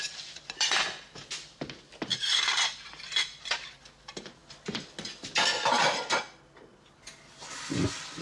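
Dishes and cutlery clinking and clattering as a table is cleared, in many short separate knocks. About seven and a half seconds in, a tap starts running into a sink with a steady hiss, with one dull knock just after it starts.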